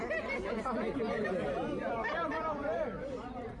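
Several voices talking over one another: loud, overlapping chatter from a group of people.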